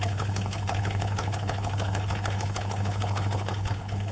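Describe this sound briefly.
Domestic electric sewing machine stitching through fabric binding: a steady motor hum with rapid, even needle clicking.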